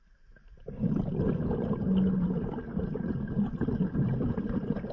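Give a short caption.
Scuba diver breathing on an open-circuit regulator underwater.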